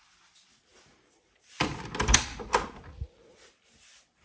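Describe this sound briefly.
A hinged closet door being opened.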